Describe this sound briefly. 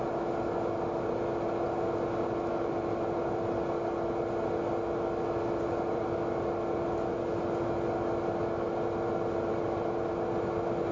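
Diesel engine of a passing sand-dredging gut ship, a steady drone with a constant low hum running evenly throughout.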